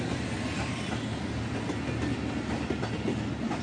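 Diesel-hauled passenger train passing close by: a steady low engine drone under the rumble of the coaches, with wheels clicking over the rail joints.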